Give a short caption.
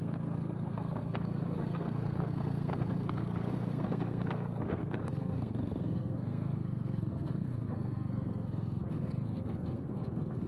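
Motorcycle engine running steadily while riding along the road, heard from the bike the camera is mounted on.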